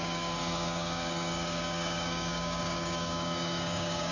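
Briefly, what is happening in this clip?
Steady drone and whine of a Caterpillar track tractor pulling a Bourgault 3225 air cart and fertilizer applicator, running without a break.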